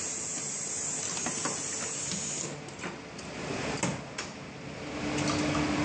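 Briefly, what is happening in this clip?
Automated assembly machine for small metal bellows running, with steady clicking and clatter of parts along its feed track.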